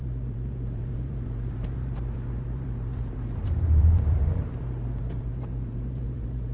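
Steady low hum with a brief louder low rumble about three and a half seconds in, and a few faint light clicks.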